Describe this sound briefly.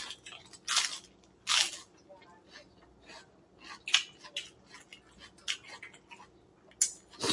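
Crisp lettuce leaf being bitten and chewed: a run of irregular, sharp crunches.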